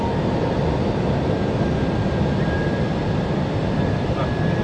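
Steady flight-deck noise inside an Airbus A321 in flight: a constant rush of airflow and engine noise, even in level throughout, with a faint thin tone about one and a half seconds in.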